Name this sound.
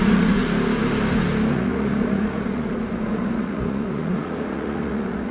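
motor vehicle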